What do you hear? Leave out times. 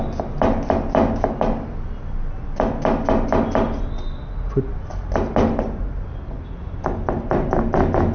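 Chef's knife chopping onion on a plastic cutting board.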